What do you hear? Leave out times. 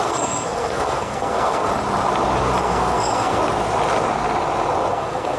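Skateboard wheels rolling over rough street asphalt, a continuous gritty rolling noise with a few clicks.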